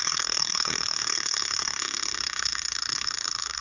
bonifazius, bürknerstr. - klappbarer reisewecker, klein
18.11.2008 19:50 alter reisewecker klein, zweifach faltbar / old travel clock, foldable
Berlin, Deutschland, 18 November, 18:25